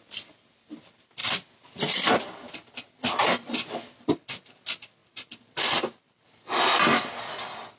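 Kitchen handling noises: rustling and sharp knocks in short bursts every second or so, with a longer rustle near the end.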